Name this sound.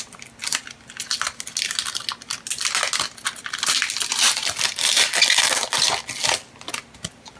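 foil wrapper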